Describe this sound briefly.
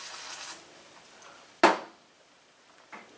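A short spray hiss of lubricant being squirted into the throttle cable casing.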